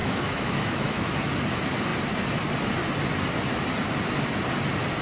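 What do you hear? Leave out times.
Tissue paper machine running, a steady loud mechanical noise with a thin high whine over it.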